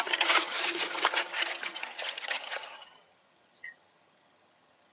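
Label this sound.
paper bag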